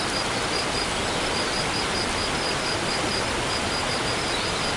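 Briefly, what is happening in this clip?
Steady outdoor meadow ambience.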